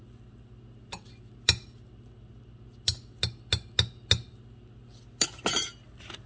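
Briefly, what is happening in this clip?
A metal spoon clinking against a cooking pot and glassware: two taps.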